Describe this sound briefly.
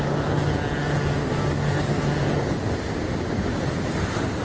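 Wind on the microphone over moving water.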